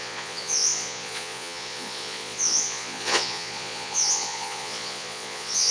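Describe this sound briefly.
Outdoor ambience.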